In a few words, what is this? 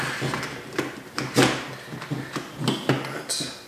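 plastic parts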